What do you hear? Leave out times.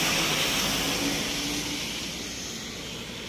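A state transport bus's engine running as the bus passes on a wet road.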